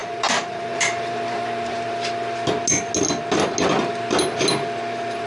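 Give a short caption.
An ultrasonic parts cleaner runs with a steady hum, while steel connecting rods clink and knock against a wire basket and each other as they are set down, in clusters of sharp metallic hits.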